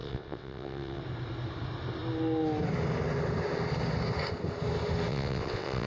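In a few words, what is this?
outboard motor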